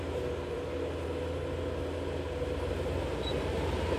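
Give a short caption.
Shantui crawler bulldozer working: its diesel engine running steadily under load, with the clatter of its steel tracks.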